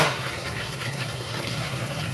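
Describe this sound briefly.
Chicken thighs sizzling and bubbling steadily as they deep-fry in hot oil in a stainless steel saucepan, over a low steady hum. A few sharp clicks of metal tongs on the pot break in as the pieces are turned and lifted out.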